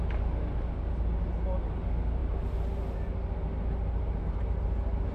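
Steady low engine and road rumble inside a moving tour coach, with a constant hum.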